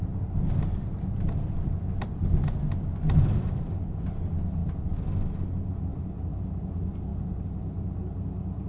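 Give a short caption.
Hino diesel city bus heard from inside, its engine idling with a steady hum.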